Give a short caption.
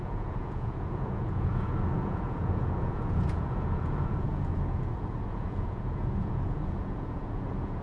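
Steady road noise of a 2023 Tesla Model Y, an electric car, at highway speed: a continuous low tyre and wind rumble with no engine note.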